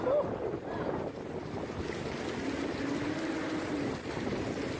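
Strong storm wind buffeting the microphone during a heavy downpour: a steady, loud low rushing with gusts.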